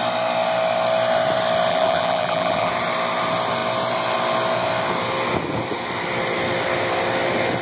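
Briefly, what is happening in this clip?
Gas backpack leaf blowers and small turf-machine engines running together: a steady engine drone.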